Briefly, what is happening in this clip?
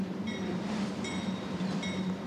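Westbound CSX train led by GE AC4400CW diesel locomotive #5112 rolling toward the track, its engine running with a steady low hum and wheels clicking over rail joints.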